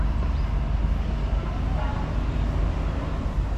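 Outdoor city ambience: a steady low rumble, like distant traffic, with faint distant voices.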